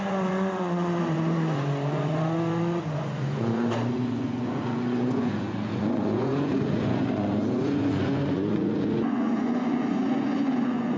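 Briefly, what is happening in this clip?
A pack of jokkis folk-race cars revving hard as they race together.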